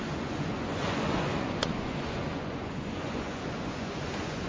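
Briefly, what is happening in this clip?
Ocean surf breaking and washing over rocks, heard from inside a rock tunnel, with wind on the microphone.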